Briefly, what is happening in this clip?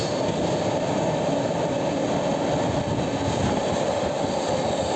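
Express train coach running at speed through a station without stopping: steady, loud noise of the wheels on the rails.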